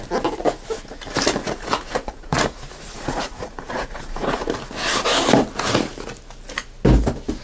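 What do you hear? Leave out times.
Crinkling and rustling of foil card-pack wrappers being handled, with scattered clicks and a couple of sharper knocks.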